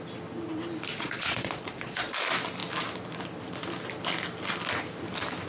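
Trading-card packaging crinkling as it is handled. Irregular crackles and rustles start about a second in.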